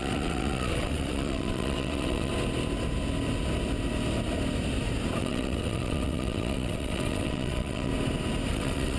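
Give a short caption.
Motorcycle engine and wind rush heard from a camera mounted on the bike.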